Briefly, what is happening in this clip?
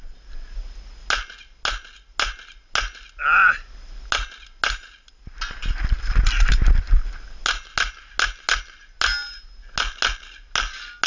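Handgun fired in rapid pairs and short strings, dozens of shots with brief pauses between them, during a timed action-pistol stage. Bursts of low rumble come between some of the strings.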